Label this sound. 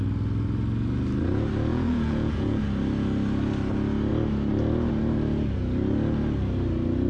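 ATV engine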